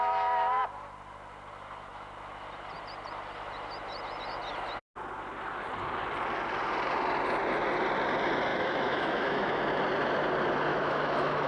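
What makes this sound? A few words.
steam locomotive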